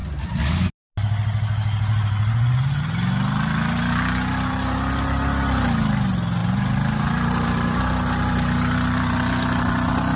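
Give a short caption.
Engines of lifted old trucks revving, rising and falling in pitch, across several short clips joined by abrupt cuts. The last, a diesel truck blowing black smoke, revs hardest and is the loudest.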